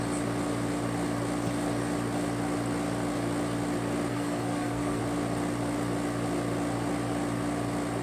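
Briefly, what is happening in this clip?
Electric fan running with a steady whirring hum and a constant low drone.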